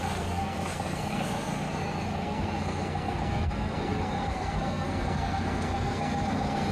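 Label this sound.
truck engine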